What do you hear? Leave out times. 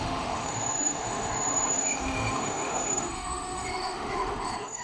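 Class 150 Sprinter diesel multiple unit running into the platform and braking to a stop.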